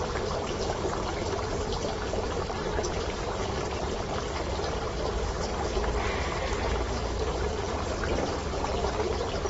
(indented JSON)
{
  "title": "villa roccabella le pradet",
  "description": "traitements des eaux de pluie",
  "latitude": "43.11",
  "longitude": "6.00",
  "altitude": "55",
  "timezone": "Europe/Berlin"
}